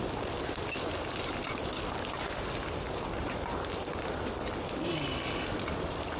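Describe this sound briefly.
Bacon frying in a pan: a steady sizzle with irregular sharp pops.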